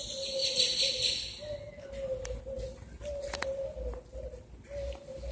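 A dove cooing: a string of low, even notes, each about a second long, with short breaks between. A brief rushing hiss in the first second or so and a few faint clicks in the middle.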